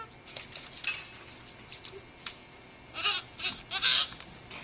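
A young child's high-pitched squeals: a short one at the start, then two loud ones about three and four seconds in, with scattered faint clicks between them.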